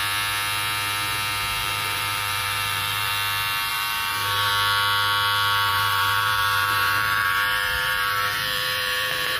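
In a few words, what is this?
beard trimmer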